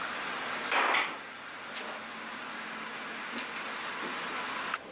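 Food frying in a pan, a steady sizzle, with a sharp double clatter of a utensil or dish about a second in and a few light clicks after. The sizzle cuts off suddenly near the end.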